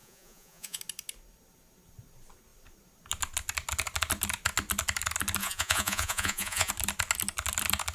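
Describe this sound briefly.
Fast typing on a custom 60% mechanical keyboard with clicky Kailh BOX White switches, DSA keycaps, an aluminium plate and a plastic case: a dense, continuous stream of sharp clicks. Before it, a few faint clicks.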